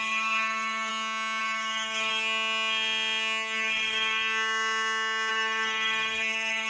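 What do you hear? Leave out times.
Fire alarm horns sounding together in general alarm after a smoke detector was set off.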